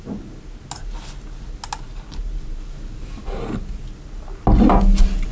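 Scattered light clicks and taps of a computer keyboard, with a louder thump and rustle near the end lasting about a second.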